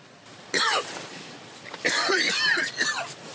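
A man coughing: one cough about half a second in, then a longer run of coughs from about two seconds in.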